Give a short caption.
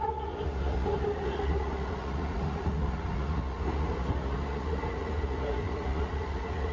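JFK AirTrain car running along its guideway, heard from inside: a steady low rumble with several steady whining tones from the drive.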